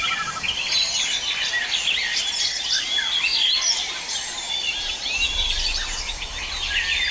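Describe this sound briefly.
Many birds chirping and calling at once, a dense chorus of short chirps, quick sweeps and trills.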